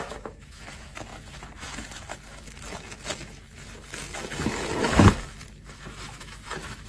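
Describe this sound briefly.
Plastic packaging, cling wrap and bubble wrap, crinkling and rustling as it is handled and pulled off an item in a cardboard box.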